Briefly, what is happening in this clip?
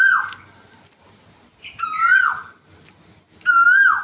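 An insect trills steadily with a fast pulse.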